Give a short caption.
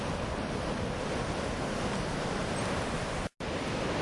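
Ocean surf breaking in a steady roar, with wind rumbling on the microphone.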